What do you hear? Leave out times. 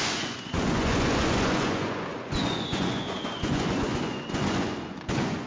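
Mascletà firecrackers and aerial salutes going off in a loud, dense, near-continuous barrage of bangs.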